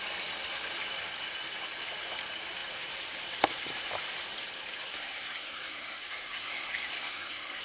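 Steady rush of water filling the second sump of a 20-inch Big Blue whole-house filter housing under line pressure after the inlet valve is opened. A single sharp click sounds a little past halfway, followed by a fainter one.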